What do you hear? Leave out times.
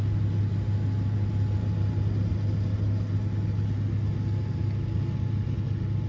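Steady low hum of an airliner heard from inside a Boeing 787-10 cabin, with a faint high steady tone above it.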